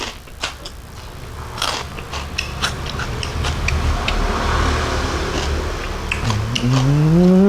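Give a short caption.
Close mouth sounds of a man eating rice and boiled beef by hand: wet chewing and smacking clicks.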